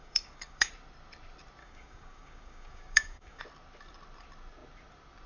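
Metal spoon tapping against a drinking glass while thick syrup is spooned down its side: a few light clinks, two in the first second and two more about three seconds in.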